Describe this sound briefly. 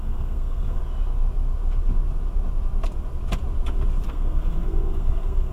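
Steady low rumble inside an Amtrak Superliner passenger car standing at a station.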